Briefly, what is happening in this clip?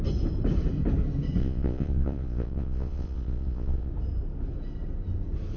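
185 series electric train moving slowly across a set of points while switching tracks, its wheels clicking and knocking over the rail joints and crossings with a low rumble.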